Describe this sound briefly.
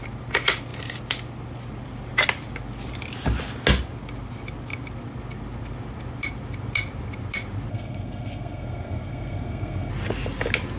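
Parts of a WE Thompson M1A1 gas-blowback airsoft replica being handled and fitted together: scattered sharp clicks and clacks of metal and plastic, a couple of dozen at irregular intervals.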